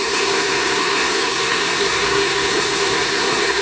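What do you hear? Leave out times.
Cylinder-head flow bench starting up.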